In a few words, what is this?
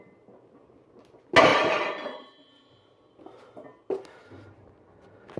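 trap bar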